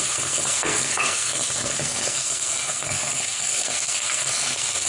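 Onions and sliced pepperami sizzling in a frying pan with tomato pulp just poured in, stirred with a wooden spoon. A couple of light knocks come about a second in.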